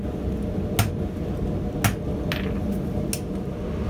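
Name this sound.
hammer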